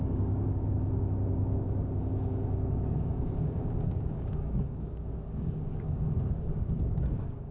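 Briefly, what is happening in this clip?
Interior sound of a city bus under way: the diesel engine and road noise running steadily.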